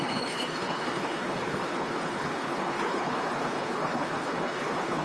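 Seoul Metro Line 3 electric train pulling into the platform: a steady rumble and hiss of steel wheels on the rails, with faint high whines dying away in the first second and a half.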